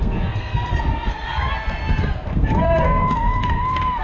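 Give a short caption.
High voices shouting and calling out across a softball field, some yells drawn out and held, over a steady low wind rumble on the microphone.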